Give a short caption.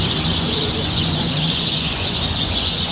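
Dense chorus of many birds chirping at once, a steady high twittering with no pause.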